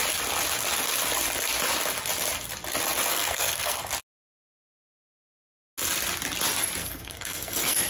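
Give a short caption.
A plastic bag of small metal screws crinkling and clinking as it is handled, in two stretches broken by short patches of dead silence.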